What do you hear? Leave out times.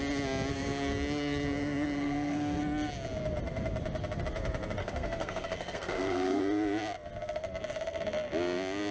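Jawa 50 enduro motorcycle's small two-stroke single-cylinder engine running hard under load. The revs climb.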